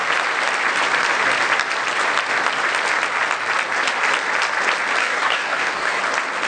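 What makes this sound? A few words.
applause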